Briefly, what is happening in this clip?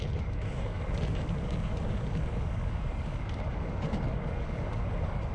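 Steady wind and road rumble picked up by a camera mounted on a bicycle riding along city streets, with motor traffic and a few short clicks and rattles scattered through.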